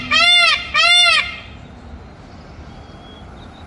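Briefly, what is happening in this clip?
Indian peafowl calling: one longer honking note.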